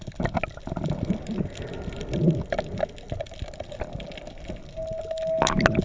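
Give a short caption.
Underwater sound heard through a camera's housing: water moving and gurgling, with many scattered short clicks and knocks.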